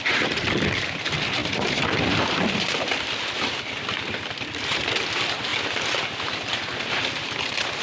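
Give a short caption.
Dry palm fronds and leaves rustling and crackling with many small snaps as a person climbs and pushes through them, with clothing brushing against the leaves.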